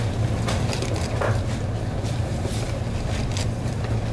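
Steady low hum, with a few soft rustles and scrapes as the pages of a Bible are turned at a pulpit.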